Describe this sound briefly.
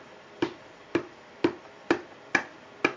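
An ink pad tapped repeatedly against a clear acrylic-mounted stamp to ink it.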